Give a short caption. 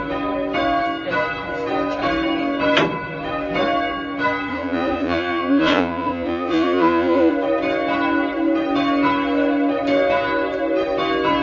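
Ring of three church bells, tenor 6-0-6 in B, rung full circle in change ringing: a steady, even run of strokes with the notes overlapping as they ring on. A few sharp knocks stand out over the bells.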